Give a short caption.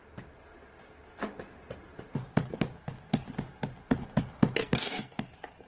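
Scattered light taps and clicks from hands and a metal fork working stuffed dough on a floured wooden board, pressing, patting and crimping the edges.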